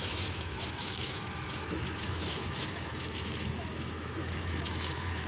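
Thin plastic carrier bag rustling and crinkling as a hand rummages through it.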